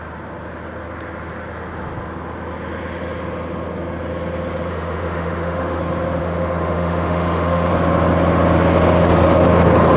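A road vehicle on the highway approaching, its engine hum and tyre noise growing steadily louder, then passing close near the end with its pitch dropping.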